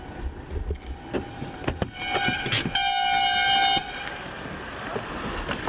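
A car horn sounds one steady honk of about a second, about two and a half seconds in, cutting off sharply, with a shorter wavering tone just before it. Light knocks are heard elsewhere.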